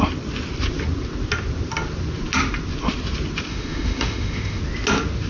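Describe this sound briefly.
Hand tools and metal parts clinking and tapping against each other in an irregular series of sharp clinks, a few with a brief metallic ring.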